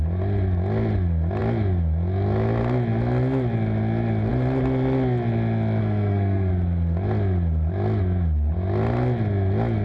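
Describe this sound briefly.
Engines of a Honda 250 dirt bike and a Yamaha 350 quad on a rough wooded dirt trail.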